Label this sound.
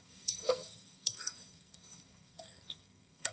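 stirring spatula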